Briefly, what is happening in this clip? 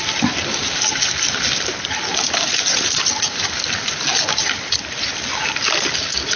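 Irregular rustling, crackling and light pattering from a mesh fish trap being shaken out and small fish being emptied into a plastic bucket, with scattered sharp clicks.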